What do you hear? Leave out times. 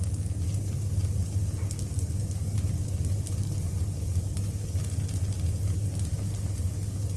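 Dosa batter, butter and grated cheese sizzling gently in the cups of a cast appe (paniyaram) pan over a gas flame: a steady soft hiss with faint crackles over a low steady hum.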